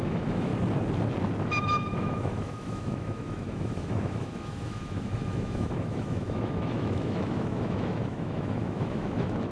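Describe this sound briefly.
Gusty wind buffeting the microphone, a steady low rumble throughout.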